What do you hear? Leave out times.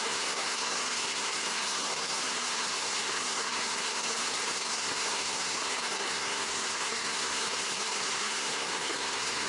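Bars Sledopyt motorized snow tow's small air-cooled petrol engine running steadily under way, its note and loudness unchanging throughout.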